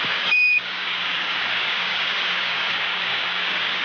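Open air-to-ground radio channel hissing with static and a faint low hum, after a single short high beep about half a second in.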